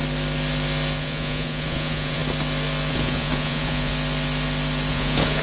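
Steady low electrical mains hum with faint hiss and no voices: the live broadcast's audio feed has dropped out mid-interview, leaving only hum on the line.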